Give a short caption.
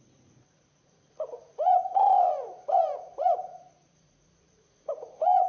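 Spotted dove (tekukur) cooing: three phrases of four or five coos each, separated by short pauses.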